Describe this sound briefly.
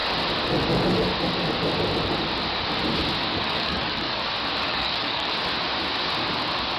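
Heavy rain pouring down steadily during a thunderstorm.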